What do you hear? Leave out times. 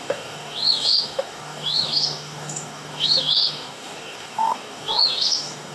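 A bird chirping.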